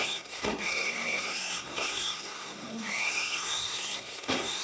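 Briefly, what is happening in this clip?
Electric radio-controlled race truck's motor and drivetrain whining, heard onboard: the pitch sweeps up sharply with each burst of throttle and drops away again, over and over. Frequent clicks and knocks from the chassis come through as it bumps and lands.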